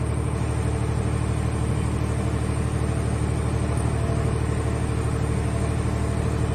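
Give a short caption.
Hydraulic machinery of a scrap car baler and its grab arm running with a steady drone and hum while the arm handles a car.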